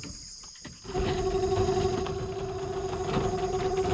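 Small engine running at a steady pitch, coming in about half a second in and holding steady.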